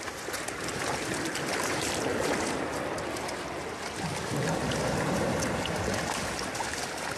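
Shallow surf washing in over wet sand with foam fizzing, and the splashing and scraping of a dog digging with its front paws in the waterlogged sand.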